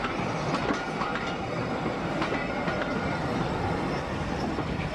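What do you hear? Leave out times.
Victorian LB&SCR 'Terrier' tank engine passing close by with a coach.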